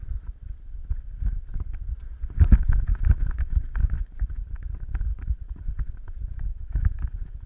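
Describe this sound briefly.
Wind rushing over the microphone during a fast ride over rough ground, with many irregular knocks and rattles.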